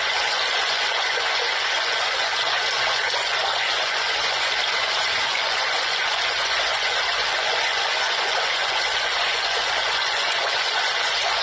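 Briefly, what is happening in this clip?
Waterfall: a steady, unbroken rush of falling water that holds even throughout.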